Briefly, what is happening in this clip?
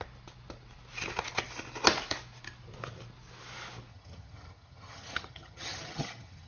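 A cardboard retail box being handled and opened by hand.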